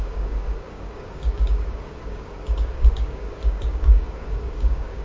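Computer mouse clicking while a chart is worked on screen: scattered sharp clicks, a quick cluster about one and a half seconds in and a few more later, over a low, uneven rumble.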